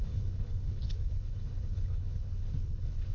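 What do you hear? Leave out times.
Steady low rumble of a car engine idling, heard from inside the cabin. A few light clicks and rustles from handling a paper food box are heard over it.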